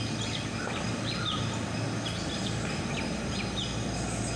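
Outdoor ambience: a steady hiss with a low hum, and short high chirps of birds calling every second or so.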